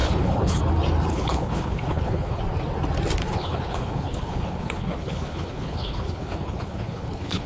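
A person biting into and chewing a grilled patty melt sandwich, with faint scattered mouth clicks and a short sharp click near the end.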